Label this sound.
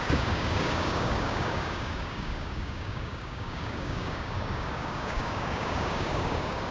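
surf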